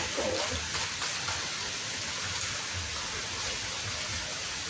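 Steady faint hiss of background noise, with a few soft ticks in the first second and one sharp click near the end.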